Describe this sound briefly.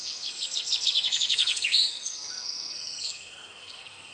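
Songbirds singing.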